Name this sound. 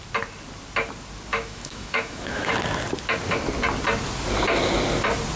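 ticking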